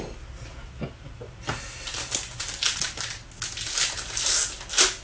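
Foil wrapper of a trading card pack crinkling as it is handled and opened by hand. The crackles are irregular, starting about one and a half seconds in, with a sharper crackle near the end.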